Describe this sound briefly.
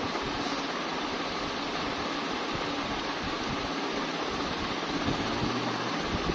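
Steady background hiss with a faint low hum: room and line noise on a video-call recording.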